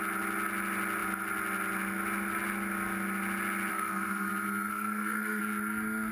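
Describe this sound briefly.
Tricopter's electric motors and propellers buzzing steadily in a hover, heard close up from the onboard camera.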